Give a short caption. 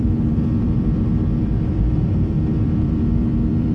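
Steady cabin noise of a Boeing 737-300 climbing after takeoff: its CFM56 turbofan engines and the airflow heard from inside, with a low steady hum that swells and fades a few times.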